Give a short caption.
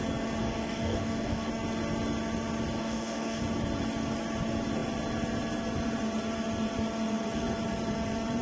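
Hydraulic forging machine running with a steady hum of several held tones while it forms a red-hot flange blank into a ring.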